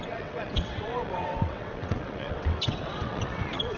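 Live basketball arena ambience: a steady crowd murmur with a few ball bounces on the hardwood court and a brief distant shout about a second in.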